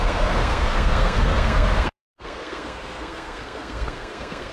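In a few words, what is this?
stream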